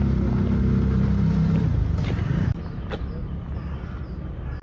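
A motor vehicle engine running with a steady low hum, which cuts off abruptly almost two and a half seconds in. Quieter open-air background follows, with a single sharp click.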